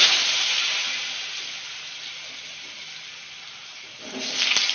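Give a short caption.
Raw potato wedges going into hot mustard oil in a kadai.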